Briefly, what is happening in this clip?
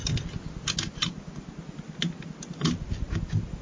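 Small metal clicks and taps as an AR-15 safety selector is worked into the lower receiver with a screwdriver and hand pressure. The clicks come irregularly.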